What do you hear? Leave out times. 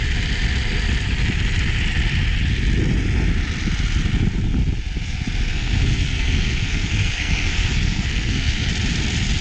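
Drift trikes coasting fast downhill: a continuous low rumble of wind buffeting the microphone and hard wheels rolling on asphalt, with a scraping hiss that swells and fades several times as the plastic-sleeved rear wheels slide sideways in drifts.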